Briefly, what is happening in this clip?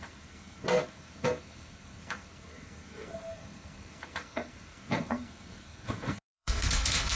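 A few scattered soft knocks and taps.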